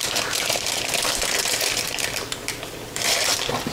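Thin clear plastic bag crinkling in the hands as a pair of glasses is slid out of it: a rapid run of small crackles, with a louder rustle a little after three seconds in.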